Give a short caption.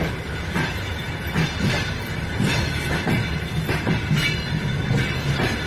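Train wheels running over rail joints: a steady rumble broken by sharp, irregularly spaced clacks.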